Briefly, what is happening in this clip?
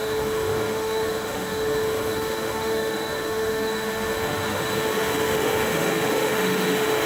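Hoover WindTunnel Pet Rewind Plus cyclonic upright vacuum running over a rug, its steady motor hum swelling and easing as it is pushed back and forth.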